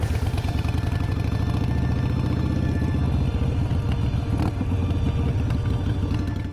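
Harley-Davidson Sportster's V-twin engine running as the motorcycle is ridden at low speed, with a steady pulsing exhaust beat. A single sharp click about four and a half seconds in.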